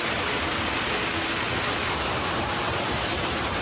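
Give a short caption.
Steady rush of water from a waterfall.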